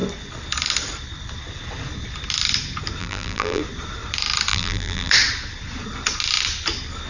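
Ratchet wrench clicking in short strokes, about every two seconds, as a small-block Chevy V8 on an engine stand is turned by hand at its front. A single sharp click stands out about four and a half seconds in.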